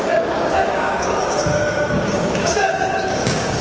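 Futsal being played on a hard indoor court: the ball is struck and bounces several times while players shout. The sound echoes around a large sports hall.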